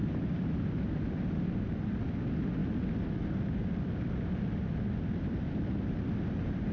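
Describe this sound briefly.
Motorcycle at speed on a highway, heard from a camera mounted low on the bike: a steady, loud rush of wind and road noise.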